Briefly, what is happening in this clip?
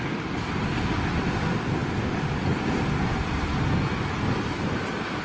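Diesel engines of heavy earthmoving machines, bulldozer and dump trucks, running steadily under load.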